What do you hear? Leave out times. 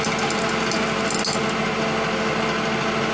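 Water running from a faucet into a sink, splashing onto the drain stopper.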